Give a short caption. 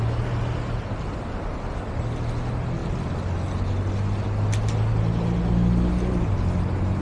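City street traffic.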